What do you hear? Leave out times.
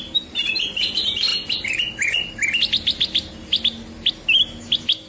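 Caged ruby-throated bulbul (kutilang emas) singing.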